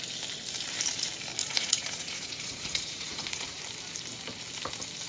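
Thin slices of bacon sizzling and crackling in a non-stick frying pan. There is a sharp click about one and a half seconds in.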